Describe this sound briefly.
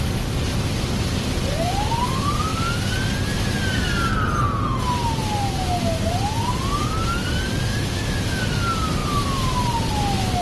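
Steady low rumble of an emergency vehicle's engine and tyres on a wet highway, heard from inside the cab.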